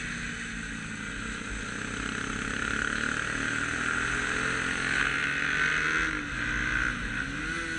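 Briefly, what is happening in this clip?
Motorcycle engine heard from an onboard camera at speed, its pitch rising and falling repeatedly as the rider accelerates out of corners and backs off or shifts gear into them, with wind and road noise rushing on the microphone.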